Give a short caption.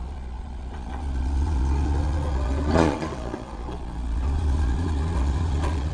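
Caterpillar D6R XL bulldozer's diesel engine running under load, its revs rising and falling several times as it works through brush.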